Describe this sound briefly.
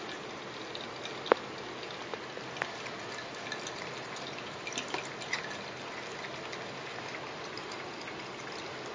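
Bathroom faucet running a thin, faint trickle of water into the sink, with small irregular splashes and ticks as a cat laps at the stream with its tongue.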